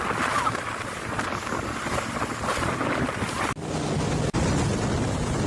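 Jet ski ride over choppy sea: wind buffeting the microphone and water rushing and splashing. After a brief dropout about three and a half seconds in, a jet ski engine drones steadily as the craft speeds past, throwing spray.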